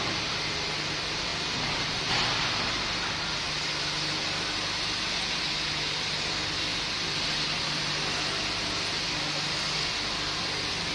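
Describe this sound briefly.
Red bench motor running steadily.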